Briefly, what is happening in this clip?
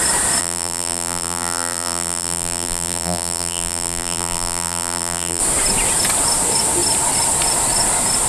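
Cape buffalo bellowing in distress as lions pull it down: three calls.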